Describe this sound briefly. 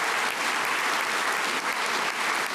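Audience applauding: many people clapping together at a steady level.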